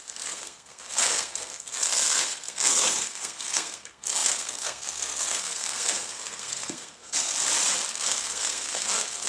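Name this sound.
fabric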